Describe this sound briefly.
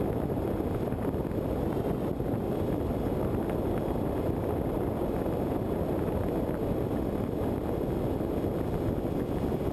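Steady rush of airflow and the drone of the electric pusher motor and propeller, heard from the camera on board a Bixler RC plane in flight.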